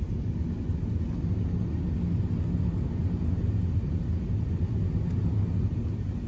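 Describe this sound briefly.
Jet airliner cabin noise beside the wing: the turbofan engines and airflow make a steady low rumble.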